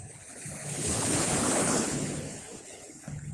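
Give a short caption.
Sea waves breaking and washing up on the shore.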